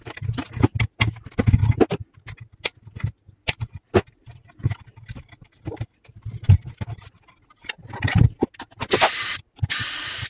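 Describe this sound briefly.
Handling noise from taking apart a surge suppressor's metal case and board: scattered clicks, taps and knocks of metal parts and screws.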